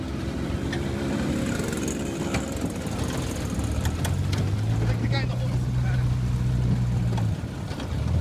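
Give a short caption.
Open off-road buggy's engine accelerating over and over on a bumpy dirt track.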